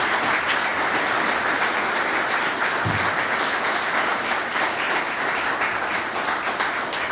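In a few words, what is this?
applause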